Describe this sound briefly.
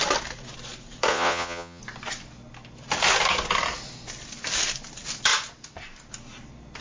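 Packaging being handled as hard drives are unpacked: irregular rustling and crinkling of plastic and cardboard.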